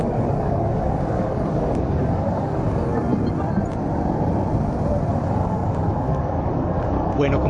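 Small Honda motorcycle ridden through city traffic: its engine runs under a steady rush of road and wind noise.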